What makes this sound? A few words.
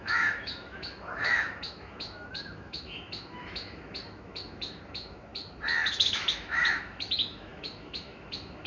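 crow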